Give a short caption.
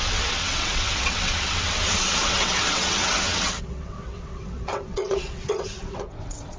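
Food sizzling as it fries in a pan and is stirred, with a few light knocks.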